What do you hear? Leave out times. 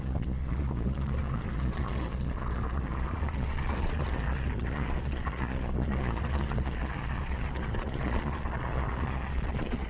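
Wind rushing over the microphone and mountain bike tyres rumbling on a dry dirt trail, with many small knocks and rattles from the bike as it rides over bumps.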